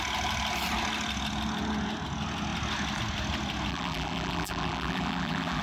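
A 2008 Honda Accord's 3.5-litre V6 idling steadily with a loud ticking that the owner cannot explain. One suggestion he has found is that the valves need adjusting.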